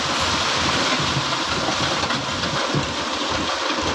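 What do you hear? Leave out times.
Massey Ferguson tractor's diesel engine running with an even pulsing beat while its hydraulic tipping trailer is held raised to dump soil.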